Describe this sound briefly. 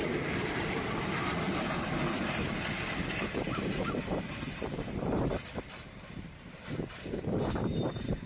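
Diesel railcar passenger train running past on the rails.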